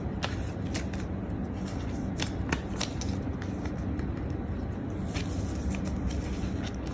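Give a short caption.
A sheet of origami paper being folded and creased by hand: faint scattered rustles and small crisp clicks of the paper, over a steady low room hum.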